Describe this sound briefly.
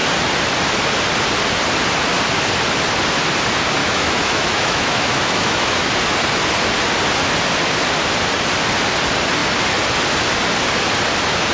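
Steady, even hiss of static with no other sound: the noise of an old recording or film transfer.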